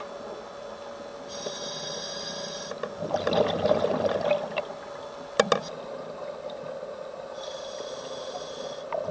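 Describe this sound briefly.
Scuba diver breathing through a regulator underwater.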